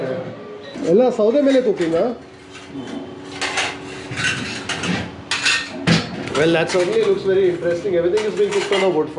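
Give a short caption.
Large aluminium cooking pots and their lids clanking and clinking in a busy kitchen.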